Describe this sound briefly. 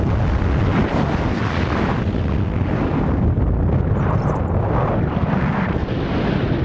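Wind buffeting the camera microphone during a paraglider flight: a loud, fluctuating rush, heaviest in the low end.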